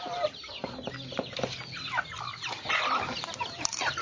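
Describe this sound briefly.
Flock of chickens, hens with chicks and young birds, clucking and calling continuously as they feed.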